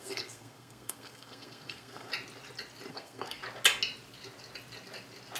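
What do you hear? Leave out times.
Close-up mouth sounds of someone eating noodles: wet chewing with scattered sharp smacks and clicks, a few of them louder than the rest.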